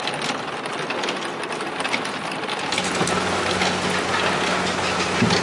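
Tile-factory machinery: irregular mechanical clicks and rattles over a noisy background. About two and a half seconds in, a steady low hum joins them.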